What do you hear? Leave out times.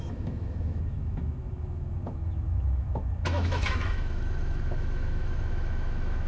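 Underside of a 2020 Ford Escape 1.5L EcoBoost while moving slowly: a heavy low rumble with a steady high whine from the rear of the car, the rear-end noise the owner is chasing.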